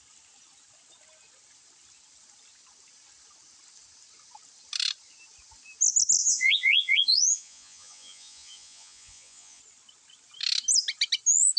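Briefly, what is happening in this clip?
Brown-chested jungle flycatchers (sikatan rimba dada coklat) singing.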